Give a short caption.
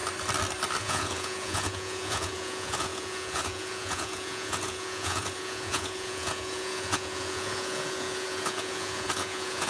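Electric hand mixer running at a steady speed with a constant whine, its beaters churning a thick butter mixture and knocking irregularly against a stainless steel bowl.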